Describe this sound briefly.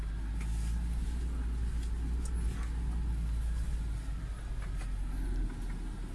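UAZ Patriot's ZMZ Pro four-cylinder petrol engine and running gear, heard as a steady low rumble while the vehicle is driven, with a few faint knocks and rattles.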